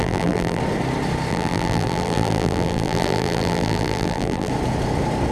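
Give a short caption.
Go-kart's small engine running at speed, heard from on board.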